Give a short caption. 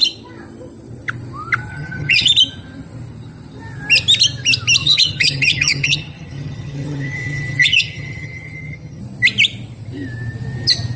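Oriental magpie-robin (kacer) singing.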